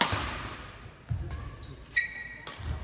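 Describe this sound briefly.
Badminton rally.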